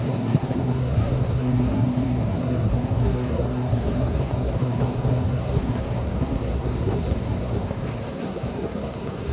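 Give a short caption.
Jet boat's Ford/Kodiak 2.4-litre inline-four inboard engine driving a Hamilton 751 jet unit, running steadily at speed under a haze of water and wind noise.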